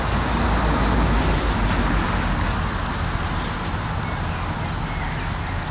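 Road traffic noise, a steady rumble that swells about a second in and then eases.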